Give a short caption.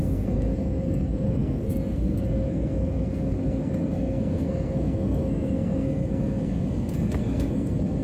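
Steady low roar of cabin noise inside a jet airliner during its descent to land.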